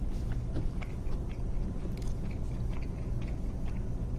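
Close-miked chewing of a bone-in chicken wing: a run of small irregular mouth clicks and smacks, with a louder smack near the end.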